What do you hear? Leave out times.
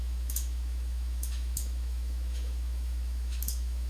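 About seven faint, sharp clicks at irregular intervals, typical of a computer mouse being clicked, over a steady low electrical hum.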